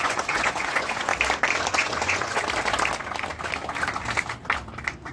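Crowd applauding, the clapping thinning to a few scattered claps near the end.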